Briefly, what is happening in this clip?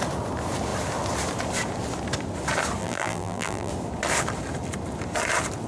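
A child's footsteps crunching irregularly over rough rock and patches of thin ice, a dozen or so scattered crunches and scuffs.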